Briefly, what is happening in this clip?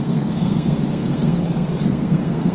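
Riverbank ambience: a steady high insect buzz.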